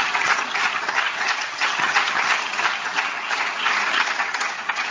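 Applause from a group of legislators seated in a parliamentary chamber: many hands clapping together in a dense, steady patter that thins toward the end.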